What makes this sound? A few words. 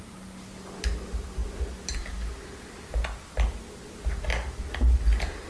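spoon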